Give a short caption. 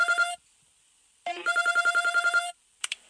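Phone ringtone in the style of a telephone ring.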